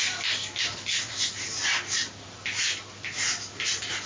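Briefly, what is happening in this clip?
Chalk scratching on a blackboard as words are handwritten: many short, faint strokes with brief pauses between them.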